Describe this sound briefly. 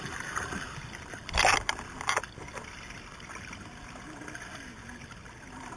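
Muffled underwater ambience heard through a camera housing.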